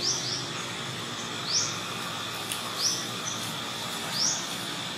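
A bird repeating a short, high, rising chirp about every second and a half, over a steady high insect drone.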